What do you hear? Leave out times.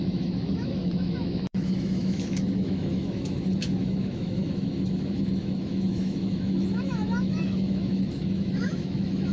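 Steady low drone inside a jet airliner's cabin on the ground, from the engines and air-conditioning, with indistinct passenger voices in the background.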